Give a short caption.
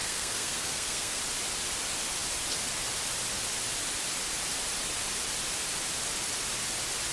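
Steady, even hiss of the recording's own noise floor.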